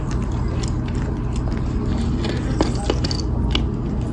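Cats chewing shredded meat from a foam tray: faint, scattered clicks of eating, with two sharper clicks about three seconds in.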